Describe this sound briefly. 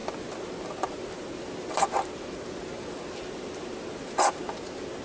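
Scattered small clicks, taps and rustles of wires and a BMS circuit board being handled and fitted onto a plastic 18650 cell holder, some coming in quick pairs.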